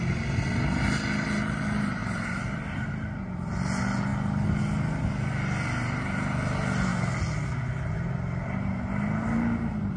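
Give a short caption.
Pickup truck doing a burnout.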